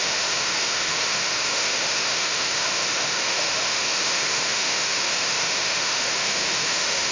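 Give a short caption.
Waterfall: a steady, unbroken rush of water falling down a rock face.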